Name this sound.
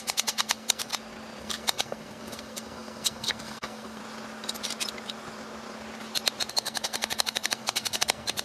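hammering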